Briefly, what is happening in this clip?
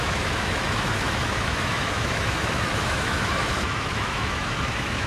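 Red farm tractor's diesel engine running steadily under load as it pulls a plough through stubble.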